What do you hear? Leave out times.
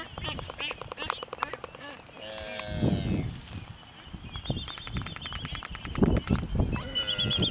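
A pair of black-footed albatrosses dancing in courtship: rapid runs of bill clacking mixed with whistling, braying calls.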